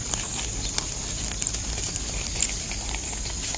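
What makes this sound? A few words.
rabbits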